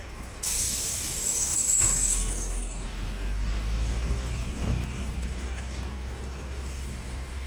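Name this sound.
bus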